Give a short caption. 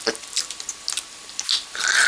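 Chewing and crunching on a dry snack: a run of scattered crisp crackles.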